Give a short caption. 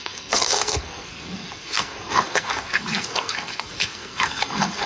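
An animal's faint sounds among irregular clicks and taps.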